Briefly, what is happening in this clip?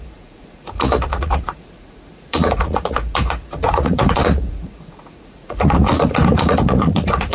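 Fast typing on a Sades V2020 wireless keyboard with round typewriter-style keycaps: a dense clatter of key presses in runs, broken by several short pauses.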